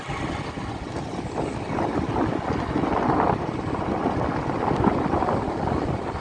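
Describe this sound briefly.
Motorcycle engine running while the bike is ridden.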